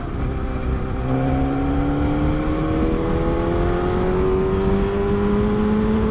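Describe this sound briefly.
Yamaha sport motorcycle's engine heard from inside the rider's helmet over steady wind rumble.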